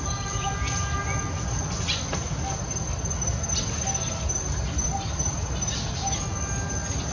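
Outdoor forest ambience: a steady high-pitched insect drone over a constant low rumble, with a few short bird chirps scattered through. A faint steady pitched hum sits underneath at the start and comes back near the end.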